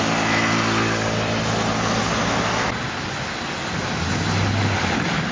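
Road traffic with a Neoplan electric trolleybus pulling away, a steady hum of several pitched tones. About two and a half seconds in, the sound changes abruptly to a trolleybus passing along the road with a lower hum.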